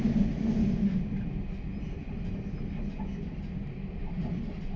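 Meitetsu 9500 series electric train running, heard from inside the front car: a steady, low running noise of motors and wheels on rail that eases slightly about a second in.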